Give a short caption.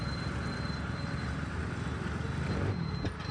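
Heavy multi-axle mobile crane's engine running with a deep, steady throb as the crane drives slowly past on the road.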